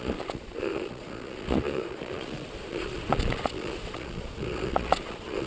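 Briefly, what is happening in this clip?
Boots plunging and crunching through soft, fresh snow in steady, uneven steps on a steep descent.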